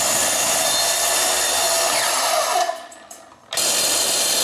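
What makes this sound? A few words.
track saw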